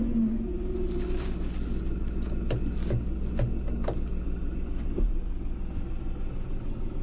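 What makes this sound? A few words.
tractor engine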